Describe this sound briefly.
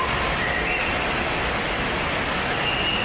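Water rushing steadily down the open flumes and runout of an indoor water slide, a constant splashing rush with faint distant voices calling here and there.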